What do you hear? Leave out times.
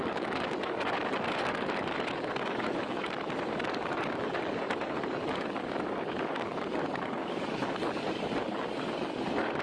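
Small motorcycle engine running at riding speed, mixed with heavy wind noise on the microphone.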